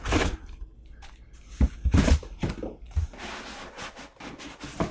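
Handling noise: a run of short rustling, crinkling scrapes, several of them under a second each, as things are moved about and handled.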